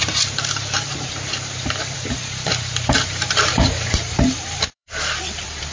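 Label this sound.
knocking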